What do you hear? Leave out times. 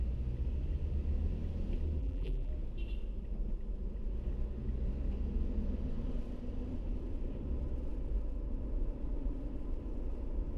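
Steady low rumble of engine and road noise inside the cabin of a Mitsubishi Triton HDX pickup under way.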